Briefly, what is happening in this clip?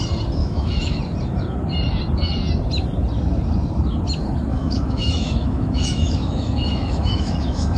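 Several small birds chirping in quick, repeated bursts throughout, over a steady low background rumble.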